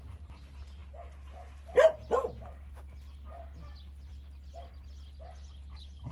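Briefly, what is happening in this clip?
Dogs barking.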